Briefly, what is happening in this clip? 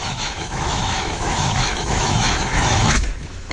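Hand-cranked ice auger cutting down through ice.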